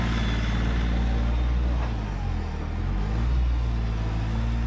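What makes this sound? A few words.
tractor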